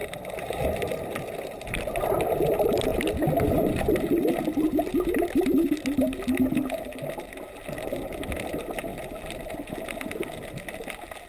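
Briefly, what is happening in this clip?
Muffled underwater noise of water moving around a camera housing, with scattered small clicks.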